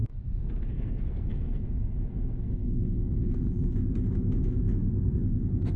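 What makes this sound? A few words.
boat engine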